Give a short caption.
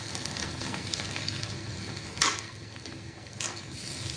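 Hot spice tempering fried in oil sizzling as it is poured into a curry in a metal pot.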